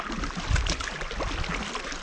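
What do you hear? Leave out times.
Kayak paddle strokes: the paddle blades dipping and splashing in lake water, with water dripping off the blades and lapping at the hull.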